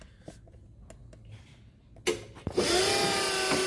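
A few faint clicks, then about two seconds in a sharp clunk, and an electric motor on the Crown RR5500 reach truck starts up with a steady high whine.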